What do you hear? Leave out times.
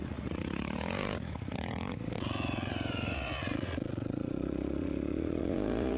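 Sport ATV's single-cylinder four-stroke engine under hard riding in sand, the revs rising and falling again and again as the throttle is opened and closed, heard from the rider's seat.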